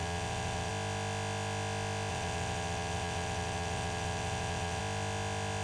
Kaunas, Lithuania, near Kaunas castle - Electrical box
Very close proximity recording of an electrical power grid box. Sharp humming sounds are shifting a little bit in irregular intervals; some background noise from a nearby construction site, people walking by can be heard as well. Recorded with ZOOM H5.